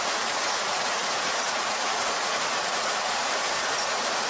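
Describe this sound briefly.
Rice combine harvester running steadily with its engine and threshing gear working, a loud, even mechanical din with a faint steady hum.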